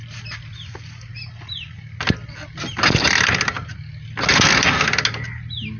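A sharp click about two seconds in, then two short bursts of cranking a second or so apart as the 150cc loader rickshaw engine is turned over for a start. It does not catch, and each burst falls away. Small birds chirp throughout.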